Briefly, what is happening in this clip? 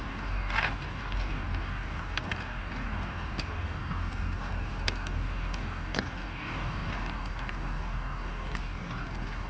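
Falling wet snow making many faint scattered ticks and crackles over a steady low hum.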